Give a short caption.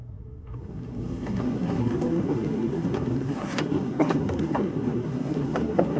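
A faint low hum.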